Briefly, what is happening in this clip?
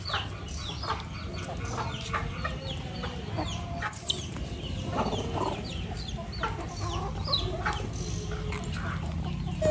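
Chickens clucking.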